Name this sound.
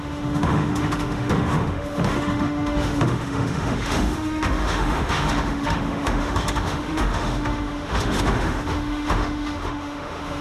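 garbage truck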